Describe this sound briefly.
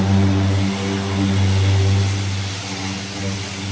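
Pressure washer running steadily: a constant motor-and-pump drone under the hiss of the water jet spraying loosened paint off bare sheet-metal car panels.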